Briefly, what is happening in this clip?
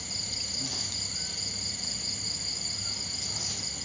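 Steady chorus of crickets trilling.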